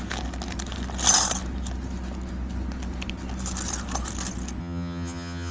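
Loose 90% silver US coins clinking and clattering as they are tipped from a plastic bag and shuffled by hand. The loudest clatter comes about one and a half seconds in, and lighter clinks follow a few seconds later.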